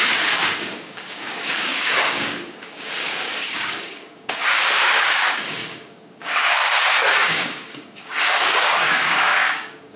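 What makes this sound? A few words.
carpet washing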